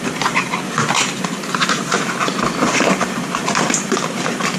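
Hands handling and picking at a speed controller's white packaging, giving irregular small clicks, taps and rustles, several a second.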